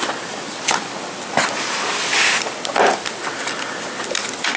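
Hands handling a plastic Mophie Juice Pack Air battery case: scattered clicks and taps, the loudest about three seconds in, a soft rustle about two seconds in, and a quick run of small clicks near the end.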